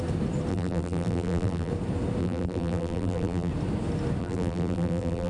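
Steady cabin noise of an Airbus A318 airliner on final approach with flaps extended: an even roar of engines and rushing air, with a steady hum running through it.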